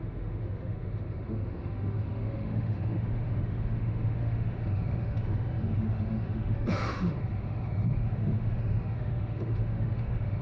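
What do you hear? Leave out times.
John Deere 6155R tractor's diesel engine running steadily, heard from inside the cab.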